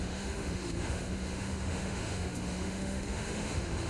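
Jet ski engine running at steady high speed, a constant drone, with water spray hissing off the hull and wind rushing over a head-mounted microphone.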